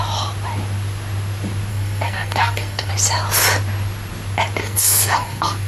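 A woman whispering a few soft, breathy words close to the microphone, over a steady low electrical hum.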